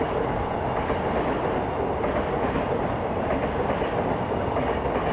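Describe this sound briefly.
Container freight train's flat wagons passing at speed close by: a steady, loud rumble of wheels on rail, with wheels clacking over rail joints.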